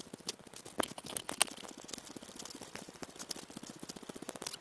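Fast, even rustling and pattering right at the microphone of a hand-held camera carried by a walker, with a few sharp clicks about a second in and again near the end.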